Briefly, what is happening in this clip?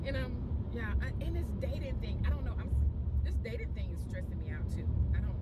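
A woman talking inside a moving car's cabin over its steady low road and engine rumble.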